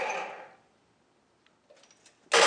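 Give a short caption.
Pillar drill running steadily, its bit boring into the wooden body of a bassoon.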